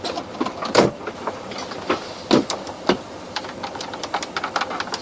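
Knocks and clatter of gear being handled in a yacht's cockpit locker: a sharp knock about a second in, another about two and a half seconds in, then a run of light clicks and taps.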